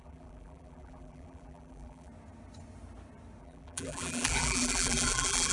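Van Norman valve refacer switched on about three and a half seconds in: its electric motor spins up with a short rising whine, then runs steadily.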